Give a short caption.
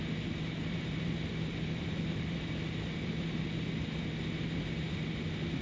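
Extra 300L's six-cylinder Lycoming engine and propeller running steadily in cruise, heard from inside the cockpit as an even hum with a constant low tone.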